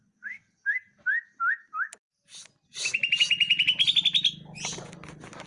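Green leafbird (cucak ijo) singing: five short notes that each slide upward, then a fast trill that climbs in pitch and is the loudest part. A noisier background with a low hum follows near the end.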